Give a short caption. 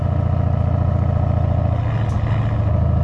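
Twin-turbocharged 4.0-litre V8 engines and exhausts of a Mercedes-AMG E63 and a 2020 Audi RS6 Avant, heard in a string of cut-together driving clips.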